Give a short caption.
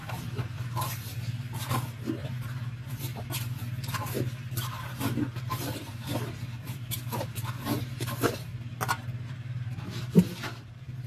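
Irregular light taps and knocks of a hand tool working a cement-filled wooden mould, over a steady low machine hum.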